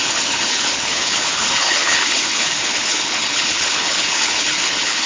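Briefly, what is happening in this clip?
Horizontal bandsaw mill cutting through a teak log.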